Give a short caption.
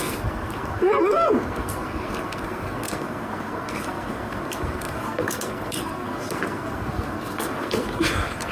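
Two people eating instant noodles with forks: chewing and slurping, with scattered clicks of forks against plates.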